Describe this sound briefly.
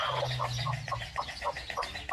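Pigs grunting briefly.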